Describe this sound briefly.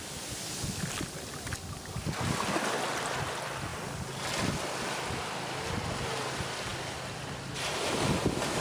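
Small sea waves breaking and washing up the sand at the water's edge, the wash rising and falling as each wave comes in. Wind buffets the microphone underneath.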